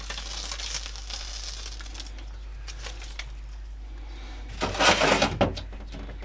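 Crinkling and rustling of the backing tape being peeled off a self-adhesive foam sealing strip. A little over four seconds in comes a louder scraping clatter as the new aluminium heater matrix is handled and set on the metal bench.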